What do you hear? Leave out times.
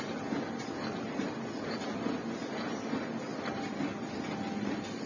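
Heidelberg KORS single-colour sheet-fed offset press running: a steady mechanical clatter with faint scattered clicks.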